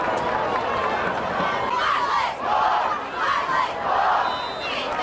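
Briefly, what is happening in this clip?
High school football crowd: many voices shouting and calling out over a steady din.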